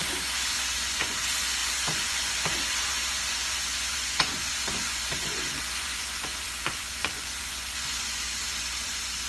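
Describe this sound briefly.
Chicken strips frying in soy sauce in a frying pan.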